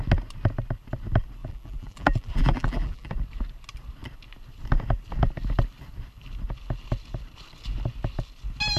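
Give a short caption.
Mountain bike clattering over a rough dirt trail: many irregular knocks and rattles over a low rumble.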